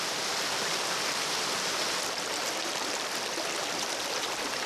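Small rocky mountain stream running over rocks and a little cascade: a steady rush of water.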